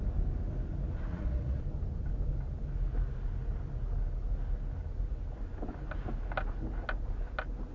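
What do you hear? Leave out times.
Car driving slowly on snow-packed streets, heard from inside the cabin: a steady low engine and road rumble with scattered clicks and creaks.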